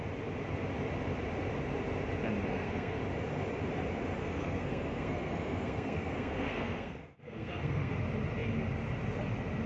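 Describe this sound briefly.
Steady running noise inside an electric commuter train carriage, a dense rumble with a faint steady hum.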